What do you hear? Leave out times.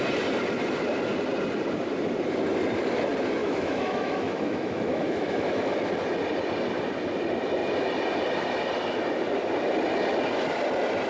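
PKP Intercity EU160 Griffin electric locomotive and its passenger coaches passing through a station.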